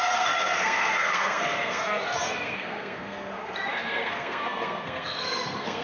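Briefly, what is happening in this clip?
A basketball bouncing on a hardwood gym floor during play, with scattered knocks over the voices and calls of players and spectators in a large gymnasium.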